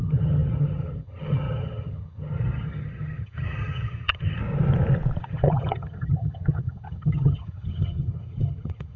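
A snorkeler breathing through a snorkel, heard muffled underwater as a run of about one-second breaths. From about five and a half seconds in come scattered knocks and bumps, with two loud thumps about seven and a half seconds in.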